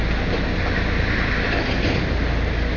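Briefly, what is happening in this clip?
Heavy diesel earthmoving machinery running steadily with a deep, continuous engine rumble.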